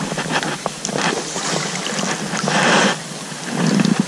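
River water sloshing and splashing in uneven surges around a wading angler's legs and a hooked smallmouth bass being brought to hand at the surface.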